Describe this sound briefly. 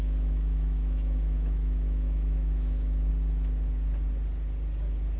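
Scania N230UD double-decker bus's five-cylinder diesel engine idling steadily, a low drone heard from the upper deck.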